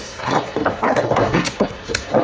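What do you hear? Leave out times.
Handling sounds of a gift box and a metal tin being handled on a counter: a run of short knocks and clicks with rubbing and light clatter between them.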